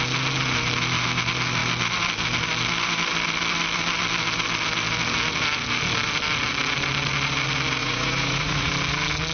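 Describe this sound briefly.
Electric motor and propeller of an FPV model aircraft, heard from its onboard camera: a loud, steady whine whose pitch rises and falls as the throttle changes, over a constant rush of air.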